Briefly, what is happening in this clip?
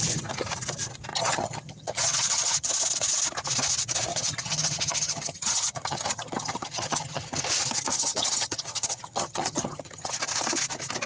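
Hands washing a plastic panel in a basin of soapy water: irregular splashing and sloshing with scattered knocks and clatters of plastic against the basin.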